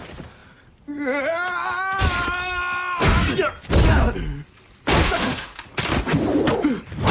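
A run of sharp crashing impacts, one after another, with a long wavering cry about a second in.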